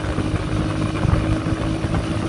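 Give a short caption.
Motorbike engine running steadily while riding, with wind rushing over the microphone.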